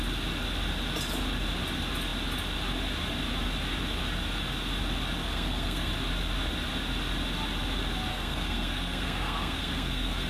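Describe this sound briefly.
Steady mechanical hum and rushing noise from something running, like a fan, with a few faint ticks.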